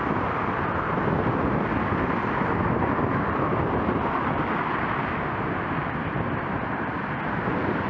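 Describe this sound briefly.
Steady rushing wind noise on a bike-mounted camera's microphone while cycling, mixed with the road noise of cars passing close by.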